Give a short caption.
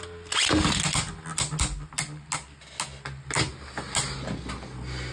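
Beyblade Burst spinning tops battling in a plastic stadium.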